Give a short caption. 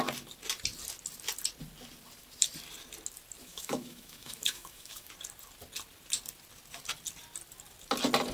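Close eating sounds: chewing, lip smacks and fingers working rice on a brass plate, heard as scattered short clicks throughout.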